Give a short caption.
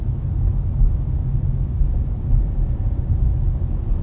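Steady low road rumble of a moving car, heard from inside the cabin as a dashcam picks it up.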